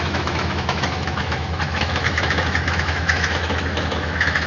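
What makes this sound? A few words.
train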